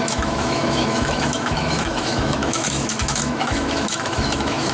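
Wire balloon whisk stirring a liquid chocolate custard mixture in a stainless steel bowl, the wires scraping and clicking rapidly and irregularly against the metal as the chocolate is blended in.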